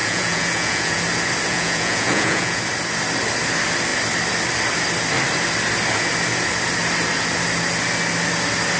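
Steady hum and hiss of running injection-molding plant machinery, with one short knock about two seconds in.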